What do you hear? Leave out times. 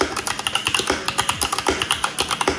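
Fast, continuous typing on an Ajazz K620T 60% mechanical keyboard with pre-lubed Ajazz pink linear switches, a plastic case and double-shot PBT keycaps.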